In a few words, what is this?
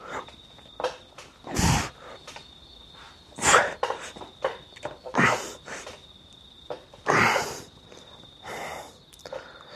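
breathing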